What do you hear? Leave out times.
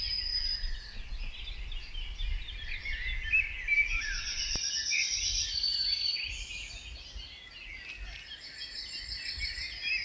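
Many songbirds singing together in woodland, a dense, overlapping chorus with repeated fast trills.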